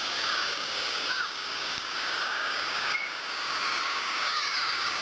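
Water rushing steadily down water slides and pouring into the pool, a dense even hiss, with faint short calls over it now and then.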